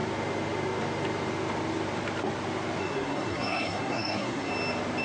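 APC battery backup (UPS) beeping about twice a second, four beeps starting a little past halfway: the alarm that it has lost wall power and switched to battery. A single click comes a second or so before the beeps, over a steady hum.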